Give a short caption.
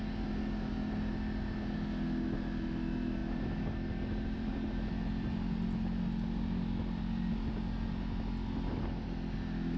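Kawasaki Teryx KRX 1000 side-by-side's parallel-twin engine running steadily as it drives a dirt trail, heard from inside the open cab over a low rumble.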